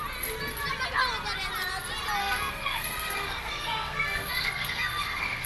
Class break time, Primary school students
Taichung City, Taiwan, 22 March 2017